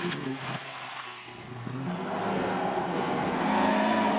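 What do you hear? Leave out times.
Lada rally cars' four-cylinder engines run hard through a tight bend.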